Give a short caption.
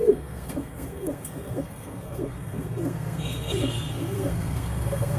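Reverse Wing Pouter pigeons cooing over and over, a run of short low coos rising and falling in pitch, over a steady low rumble.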